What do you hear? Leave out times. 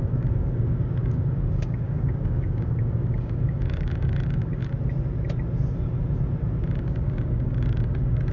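Road and engine noise inside a moving car: a steady low rumble, with short hissy swishes coming and going.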